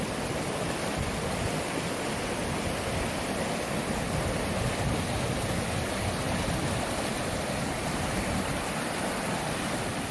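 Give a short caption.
Creek water rushing steadily over rocks and through small rapids.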